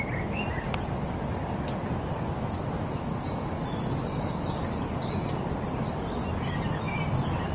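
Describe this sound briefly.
Outdoor ambience: a steady low rumble with scattered brief, high bird chirps.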